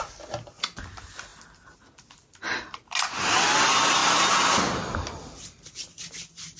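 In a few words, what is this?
spray can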